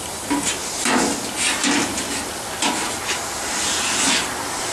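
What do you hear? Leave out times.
Handling noise from a sheet-copper birdhouse being worked by hand: a few sharp knocks and clacks.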